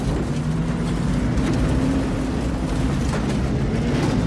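Jeep pickup truck engine running hard at steady high revs as it races across a rough field, under a constant loud rushing noise in a film sound mix.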